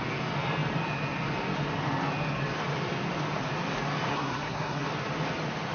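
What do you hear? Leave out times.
A large herd of wildebeest crowding down a bank into a river: a steady din of splashing water and trampling hooves.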